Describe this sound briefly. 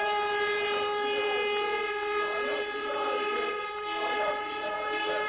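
A horn held in one long, unbroken blast at a steady pitch, over a crowd's shouting voices.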